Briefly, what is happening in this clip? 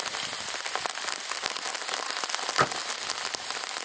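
Steady rain falling, an even hiss with a few sharper drop-like ticks.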